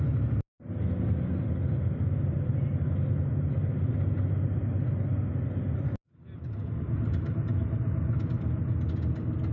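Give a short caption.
Steady engine and road rumble of a moving road vehicle.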